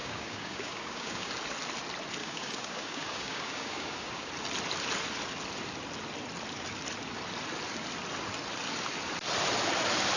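Small waves lapping and washing up on a sandy beach, a steady wash of water, with one louder surge about nine seconds in.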